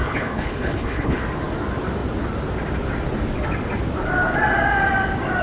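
A rooster crows once about four seconds in, a long held call that falls away at the end, over a steady high insect buzz.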